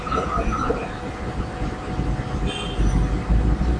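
A steady, loud, low rumbling noise with a faint constant hum running through it, growing heavier near the end.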